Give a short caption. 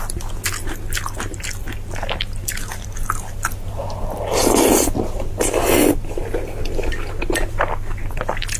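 Close-miked chewing of saucy food: wet, crunchy biting and mouth clicks that keep going.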